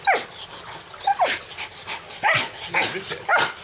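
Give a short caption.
Belgian Shepherd (Groenendael) giving a string of about seven short, high barks during play, several sliding down in pitch.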